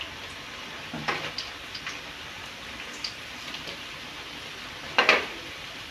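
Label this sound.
frying oil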